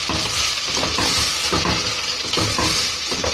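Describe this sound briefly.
Chopped red onions sizzling as they fry in butter and oil in a metal pot, easing slightly in level.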